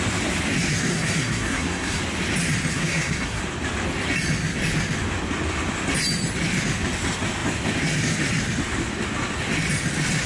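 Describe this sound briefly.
Freight train of loaded trash-container cars rolling past close by.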